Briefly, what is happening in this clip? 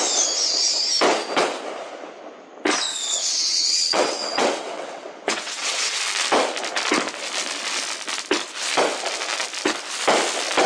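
Aerial fireworks bursting one after another, with high whistling glides between the first several bangs.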